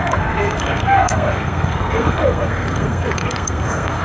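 Overlapping voices of spectators and players chattering in the background, with one sharp smack a little over a second in.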